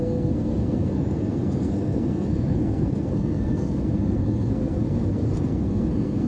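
Steady cabin noise inside an Airbus A320-216 in flight, heard from a seat over the wing: a low rushing drone of airflow and the CFM56 turbofan engines. A brief steady hum sounds in the first second.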